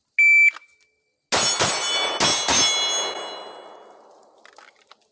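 A shot timer gives one short high beep, and about a second later a handgun fires four shots in two quick pairs (two double taps). The hit steel targets clang and ring on, fading away over a couple of seconds.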